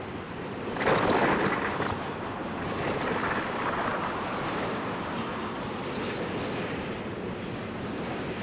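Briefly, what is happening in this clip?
Double-stack container cars of a freight train rolling past on the rails: a steady rumble and rail noise from the wheels, rising in several louder swells along the way.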